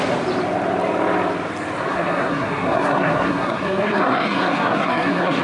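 Radial-engined PZL crop duster flying overhead, its engine and propeller giving a steady drone that swells and fades slightly as the plane banks.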